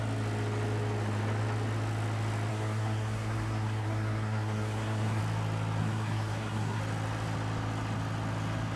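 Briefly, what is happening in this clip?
John Deere utility tractor's diesel engine running steadily at a moderate speed as the tractor drives with a loader load.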